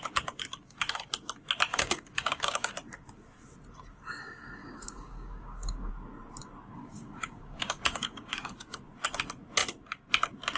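Typing on a computer keyboard: two bursts of rapid keystrokes with a pause of a few seconds between them.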